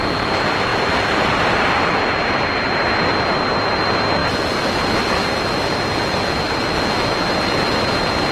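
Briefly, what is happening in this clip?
A drone's electric motors and propellers, heard from a camera on board as it takes off and climbs: a steady high whine over a loud rushing noise.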